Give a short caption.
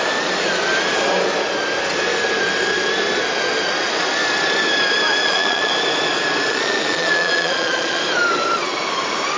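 Hydraulic pump of a large-scale RC Liebherr 954 excavator whining as it digs.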